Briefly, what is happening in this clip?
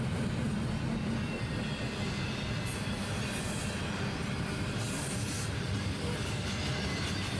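Double-stack intermodal freight train's well cars rolling past, a steady loud rumble of steel wheels on rail.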